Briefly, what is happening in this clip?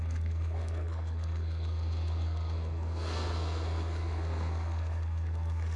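Seawater lapping and washing against the rocks, swelling and easing in waves over a steady low hum.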